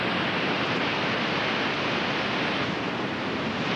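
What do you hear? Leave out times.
Steady rush of the Iguazu Falls, a great mass of river water pouring over the brink: loud and unbroken.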